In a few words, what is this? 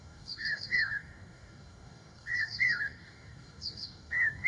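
hawk-cuckoo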